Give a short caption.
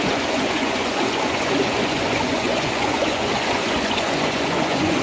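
Shallow river water flowing over stones and rocks, a steady even rush that holds its level throughout.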